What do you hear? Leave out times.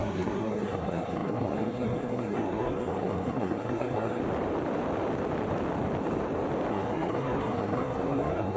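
Steady rush of wind and road noise from a vehicle travelling at speed along a concrete highway, with wind buffeting the microphone.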